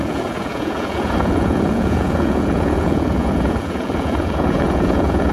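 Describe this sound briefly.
Helicopter hovering close overhead, its rotor and turbine noise loud and steady with a rapid rotor beat, while holding the sling line to a crashed light aircraft for an airlift.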